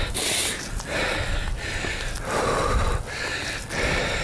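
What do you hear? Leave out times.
A man breathing hard and fast, out of breath from climbing a long flight of steps: a steady run of heavy breaths, a few of them sharper and louder.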